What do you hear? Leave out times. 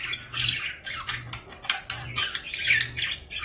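Budgerigars (pet parakeets) chattering and warbling without a break, a busy stream of chirps, squeaks and short squawks. A low steady hum runs underneath.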